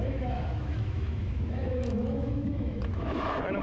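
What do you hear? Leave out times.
Spectators' voices and chatter from a roadside crowd, over the low rumble of wind and motion on a bike-mounted camera.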